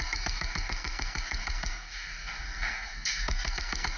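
HPA-powered Hi-Capa airsoft pistol firing fast strings of semi-automatic shots, about eight a second, with a pause of about a second and a half near the middle.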